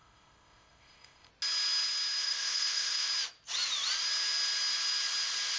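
Cordless drill boring a hole into a motorcycle swing arm, sized for a rivet nut. It starts about one and a half seconds in, stops briefly just before halfway, and restarts with a short dip in pitch before running steadily.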